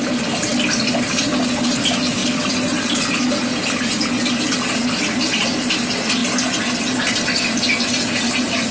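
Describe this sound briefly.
Aquaponics system running: a steady electric pump hum with water trickling and splashing through the PVC pipes.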